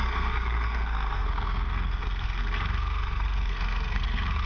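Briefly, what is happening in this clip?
Go-kart engine running hard at track speed, heard onboard, with a steady low rumble of wind buffeting the microphone.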